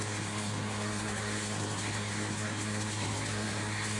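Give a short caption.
Steady drone of a vehicle driving at constant speed, heard from inside the cabin: an unchanging low engine hum over the hiss of tyres on a wet road.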